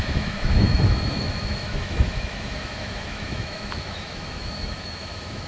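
Coal train hopper wagons rolling past on the rails, with a low rumble and irregular thumps from the wheels, fading as the wagons move away.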